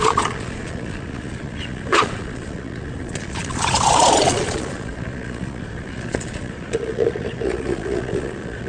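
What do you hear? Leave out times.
Fishing tackle being handled while a spinning rod is put together: two short runs of rapid clicking, two sharp single clicks and a brief rustle.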